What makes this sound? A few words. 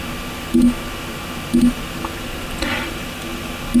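computer mouse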